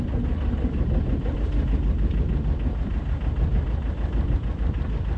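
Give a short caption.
Small motor boat's engine running steadily under way, with a fast, even throb.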